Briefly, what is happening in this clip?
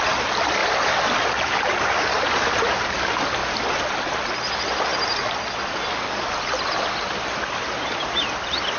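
Mountain stream running.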